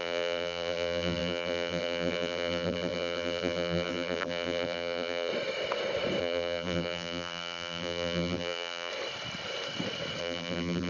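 Chicken curry simmering in a clay pot and being stirred with a wooden spoon, over a steady roar.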